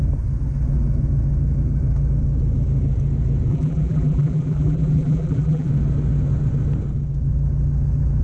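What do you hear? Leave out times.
Light aircraft's piston engine and propeller running at low taxi power, heard from inside the cockpit as a steady low drone.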